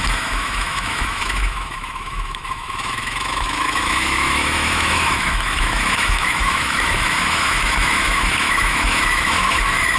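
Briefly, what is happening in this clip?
Motocross bike engine being ridden hard, revving up and backing off over and over.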